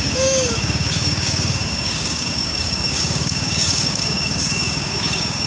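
A baby macaque gives one short, arched cry about half a second in, over a steady low rumble and a constant thin high whine.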